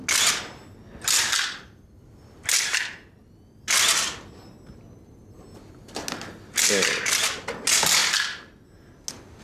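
Press photographers' still-camera shutters clicking in about six short, rapid bursts, separated by quieter gaps, with the longest and loudest bursts late on.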